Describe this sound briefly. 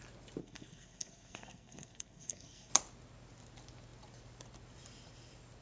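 Dogs licking and smacking their lips after eating peanut butter.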